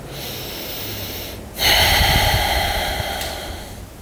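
A man breathing audibly through a deep stretch: a soft breath, then a louder, longer breath about two seconds in that slowly fades away.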